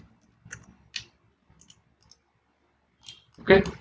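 Computer mouse clicks: two short, sharp clicks about half a second apart, about a second in, followed by a few fainter ticks.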